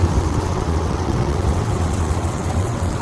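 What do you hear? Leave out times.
Burgers frying: a steady sizzling hiss over a low rumble.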